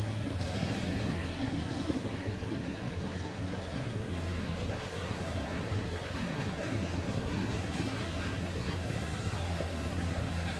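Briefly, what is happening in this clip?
Freight cars of a passing train rolling by on the rails close at hand: a loud, steady rumble of wheels on track.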